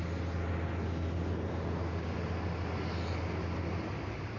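Farm machine's engine idling steadily, a deep low hum that eases slightly about four seconds in.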